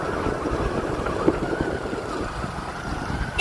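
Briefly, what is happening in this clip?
Vehicle driving along a road.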